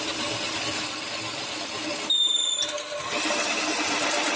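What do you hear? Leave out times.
Pillar drill press running.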